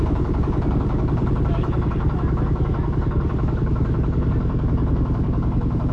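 A boat's engine running steadily, with a fast, even chugging.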